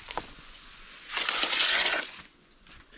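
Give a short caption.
Frothy milk scooped with a metal bowl and poured back into a plastic basin, over and over.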